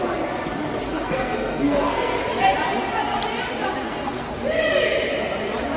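A futsal ball being kicked and bouncing on the court floor in an echoing sports hall, with young players' voices calling out.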